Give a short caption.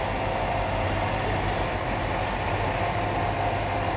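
Big diesel farm tractor engine idling steadily.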